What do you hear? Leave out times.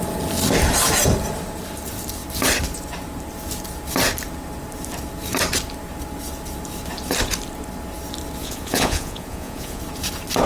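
Kitchen knife slicing a pan-fried chicken breast on a bamboo cutting board.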